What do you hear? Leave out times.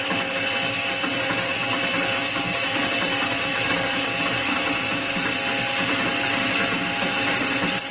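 Victor metal lathe spinning up.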